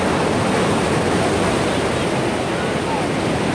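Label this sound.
ocean waves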